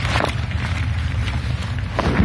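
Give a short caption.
Leaves and stems rustling as a hand moves through container-grown radish plants, with a few short sharp clicks.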